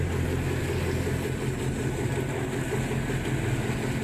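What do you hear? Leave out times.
Boat engines running with a steady low drone.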